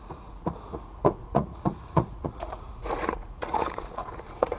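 Jewelry and the trays of an old jewelry box clicking and clacking as gloved hands rummage through them: a run of sharp, irregular clicks, about a dozen.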